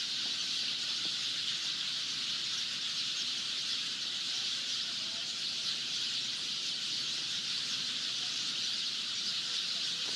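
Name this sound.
insects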